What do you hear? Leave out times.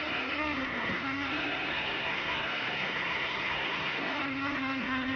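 Onboard sound of an autograss class 8 single-seater race car's engine at racing revs. The engine note holds high.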